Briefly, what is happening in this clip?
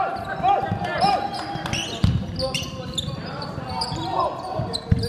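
Indoor basketball game: a ball bouncing on a hardwood court among sharp knocks, with players' and spectators' voices calling out, echoing in a large sports hall.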